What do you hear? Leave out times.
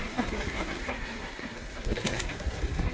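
Orange P7 steel hardtail mountain bike ridden fast down a rough dirt trail: a continuous heavy rumble of tyres over dirt and roots, broken by frequent sharp clicks and rattles from the bike over bumps.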